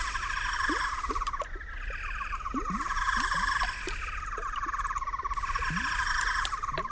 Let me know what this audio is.
Alien swamp
Alien ambience that resembles "swamp" sounds usually heard in works of fiction.
Made by modifying some of my recordings (crickets chirping and water lapping).
Aside from crickets, no other animal species were recorded to create this sound.
•Credit as Patrick Corrà
•Buy me a coffee